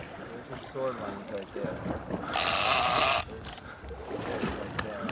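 Water splashing against the side of the boat, loudest in one hiss-like burst about a second long near the middle, with low voices murmuring around it.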